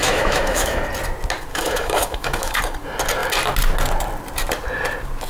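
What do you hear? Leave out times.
Pieces of rigid Styrodur foam being pressed and rubbed against each other by hand while a piece is trial-fitted: a run of scratchy creaks and small clicks.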